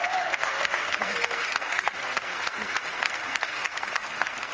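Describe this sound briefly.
Audience applauding.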